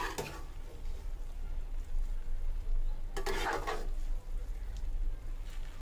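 Slotted steel spatula stirring cooked biryani rice in a stainless steel pot, with two short scraping bursts, one at the start and one about three and a half seconds in, over a low steady hum.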